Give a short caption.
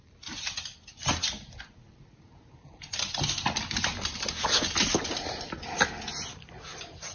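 Yorkshire terriers scampering and scrabbling about, their claws clicking rapidly on a hardwood floor. After a quiet start with one knock.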